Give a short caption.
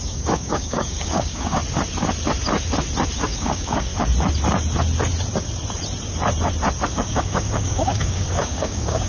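A tail brush with stiff bristles raking through a horse's long, dry tail with no detangler in it.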